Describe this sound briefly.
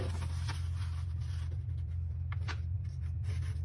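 Sheet of paper being handled and folded on a wooden tabletop: paper sliding and rubbing.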